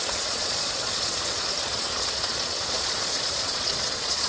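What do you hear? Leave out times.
Dung beetles sizzling in hot oil in a steel wok while a spatula stirs them.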